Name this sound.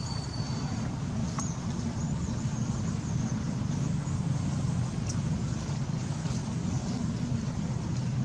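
background noise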